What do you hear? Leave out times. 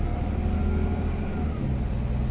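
MAN Lion's City A20 NL city bus heard from inside the passenger cabin while under way. The engine and drivetrain rise in pitch as the bus picks up speed.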